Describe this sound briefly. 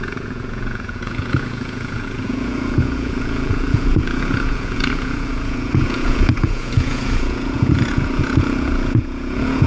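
Dirt bike engine running steadily at trail speed, with frequent sharp knocks and rattles as the bike rides over a bumpy dirt trail.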